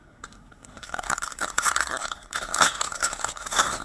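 Foil wrapper of a 2015-16 Upper Deck Portfolio hockey card pack crinkling as it is handled, a dense run of crackles starting about a second in.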